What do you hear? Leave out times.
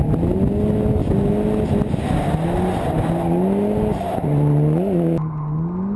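Turbocharged BMW M44B20 four-cylinder engine of an E36 Compact drifting, revving up and falling back again and again as the tyres skid.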